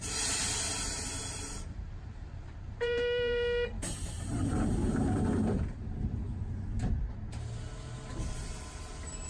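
Streetcar and street traffic at a city crossing: a burst of air hiss about half a second in, then a single steady horn note lasting just under a second, followed by a heavier low rumble of vehicle running noise.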